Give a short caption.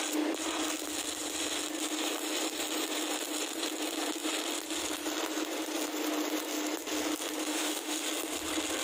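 Stick-welding (SMAW) arc crackling and sizzling steadily as a rod burns into a 10-inch pipe flange joint, with a steady hum underneath.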